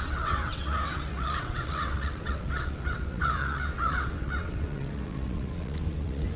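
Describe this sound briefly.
Animal calls.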